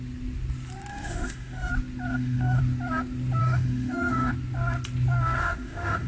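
A farmyard fowl calling in quick repeated notes, about two or three a second, starting about half a second in, over a steady low hum.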